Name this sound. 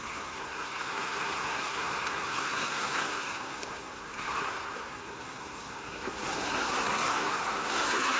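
ocean waves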